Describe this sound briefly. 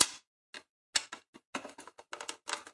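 Handling noise from plastic signal-lantern housings: irregular sharp clicks and taps with short scraping rubs as the parts are turned over and fitted together.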